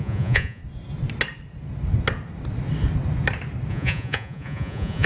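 Knife blade knocking against a plate as it cuts through peeled bananas: about seven sharp clicks at uneven intervals.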